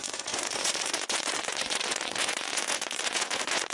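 Handheld pistol-shaped 'Top Gun' spark-fountain firework spraying sparks: a steady loud hiss with dense, rapid crackling.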